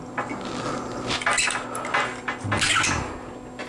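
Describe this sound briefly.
Irregular clicks, knocks and rattles of a microphone boom arm, its cable and a spider shock mount being handled and fitted together, over a steady electrical hum.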